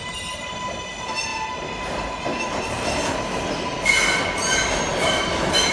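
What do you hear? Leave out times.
An R142A subway train on the 6 line running past on curved track, its wheels squealing in several high, steady tones over the rumble of the cars.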